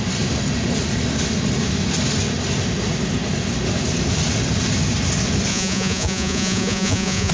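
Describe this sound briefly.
Freight train of boxcars and covered hopper cars rolling past at close range: a steady rumble of steel wheels on the rails.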